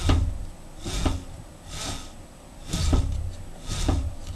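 Washing-machine motor converted into a magnet generator, being spun by hand in short strokes about once a second. Each stroke is a brief rubbing swish with a low knock.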